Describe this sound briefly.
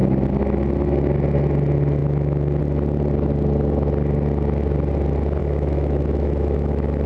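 RV-6 light aircraft's piston engine and propeller running, heard inside the cockpit.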